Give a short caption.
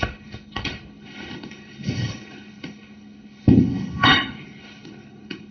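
Dishware and utensil sounds as a portion of baked pasta is cut and lifted out of a glass baking dish with a spatula: a run of light taps and knocks, a soft scrape.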